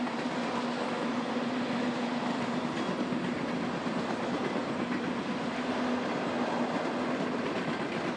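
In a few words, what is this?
freight train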